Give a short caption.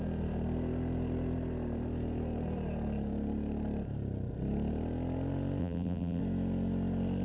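Honda FourTrax ATV's single-cylinder four-stroke engine running under way.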